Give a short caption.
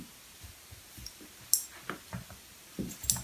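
A Boston Terrier puppy and a cat scuffling as they play-fight: faint, irregular soft thumps and bumps mixed with light clicks.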